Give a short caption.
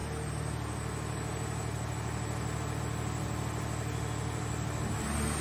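Hydraulic power unit of a mobile car-shell baler running steadily under load, with a high whine over the drone.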